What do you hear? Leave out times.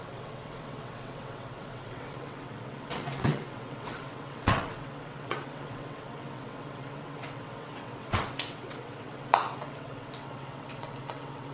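Metal cake-decorating tools, palette knives, turntable and steel bowls, clinking and knocking now and then.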